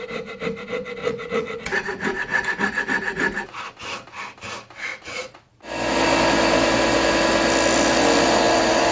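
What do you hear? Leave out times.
Coping saw cutting a pine blank in quick strokes, in short runs with pauses.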